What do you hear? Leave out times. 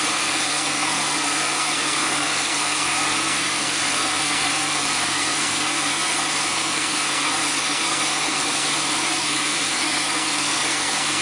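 Band sawmill running steadily with an even machine hum.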